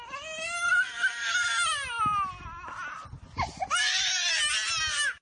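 A toddler crying: long, high-pitched wailing cries, then a louder, harsher scream about three and a half seconds in.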